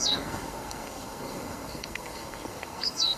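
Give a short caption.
A small bird calling, each chirp a quick downward sweep in pitch.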